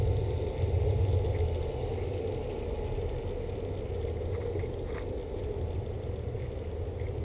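Multirotor drone's electric motors and propellers humming steadily in a hover, growing gradually fainter.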